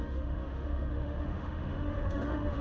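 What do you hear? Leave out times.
Dirt bike engine running under load off-road, its pitch rising and falling as the throttle is worked, over a heavy low rumble.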